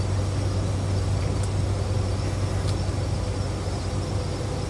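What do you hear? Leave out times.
A car driving along a road, heard from inside: a steady low rumble of engine and tyre noise.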